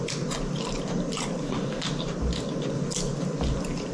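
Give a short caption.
A person chewing food close to the microphone, mouth open, with a run of short wet lip-smacking clicks.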